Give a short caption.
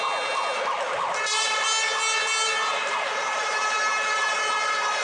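Long, steady horn blasts sound over loud crowd noise in a gymnasium.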